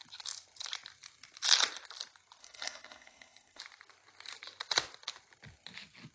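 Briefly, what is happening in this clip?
Pokémon card booster pack's foil wrapper crinkling and being torn open, in scattered short rustles and rips.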